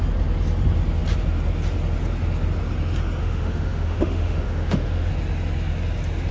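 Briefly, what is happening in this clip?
The 5.7-litre Hemi V8 of a Dodge Durango R/T idling with a steady low rumble.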